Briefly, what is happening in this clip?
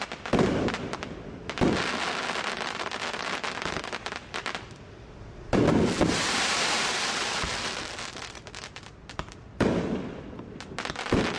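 AAH Fireworks 'OOH's & AAH's' 500-gram aerial repeater cake firing shot after shot.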